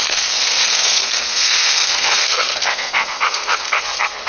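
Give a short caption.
A dog chewing and crunching sugarcane.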